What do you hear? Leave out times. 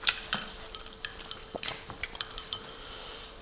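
Eating sounds picked up by a lapel microphone: a metal spoon clicking against dishes and scattered sharp mouth and chewing clicks, irregular throughout.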